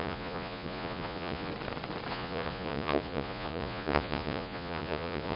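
Hiss and crackle from a worn film soundtrack, with a couple of faint clicks partway through.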